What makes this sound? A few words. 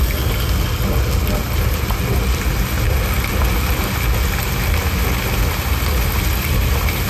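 frying food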